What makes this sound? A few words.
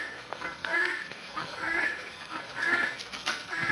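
animal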